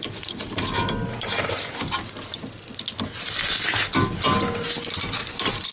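Socket ratchet clicking in repeated runs as it backs out a rusty brake caliper bolt.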